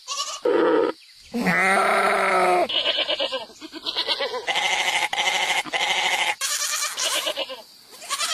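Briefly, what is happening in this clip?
Goats bleating over and over: loud quavering calls one after another with short pauses, some deeper and some higher.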